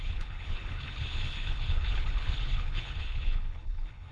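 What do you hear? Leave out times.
Wind buffeting the microphone of a camera on a mountain biker riding fast down a dirt trail, with the hiss of tyres on the packed dirt. The rush is steady and eases briefly a few times.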